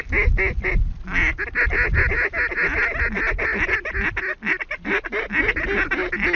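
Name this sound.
geese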